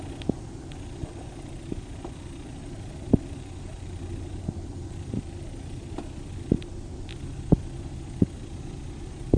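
Low steady hum inside a pickup truck's cab, with about ten faint, irregular clicks and taps scattered through it.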